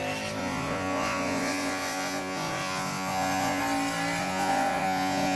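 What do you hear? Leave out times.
Chevrolet pickup truck's engine held at high revs under heavy load as it drags a truck-pull sled, its pitch steady with a slight waver.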